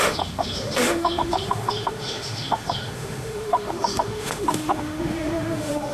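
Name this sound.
rooster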